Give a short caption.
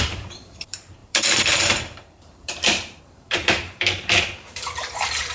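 Kitchen work: a string of separate clinks, knocks and scrapes of dishes and utensils being handled.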